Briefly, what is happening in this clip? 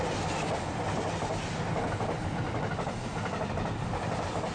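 JR 371 series electric express train passing at speed, its wheels clacking over the rail joints.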